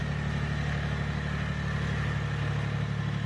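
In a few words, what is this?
tractor engine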